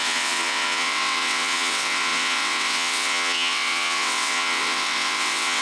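Juki sewing machine running steadily at speed, the needle stitching in a rapid, even rhythm as the fabric is guided by hand in free-motion quilting.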